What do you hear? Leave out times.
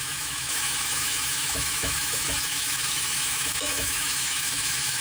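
Thin slices of frozen pork belly sizzling in a frying pan, with a few sharp clicks of wooden chopsticks against the pan as the slices are moved.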